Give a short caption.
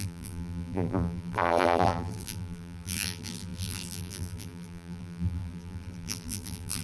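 Handling of a gold-tone stainless-steel bracelet watch.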